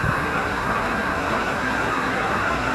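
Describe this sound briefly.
Steady wind noise on a bicycle-mounted camera's microphone at riding speed, mixed with the noise of car traffic passing close alongside.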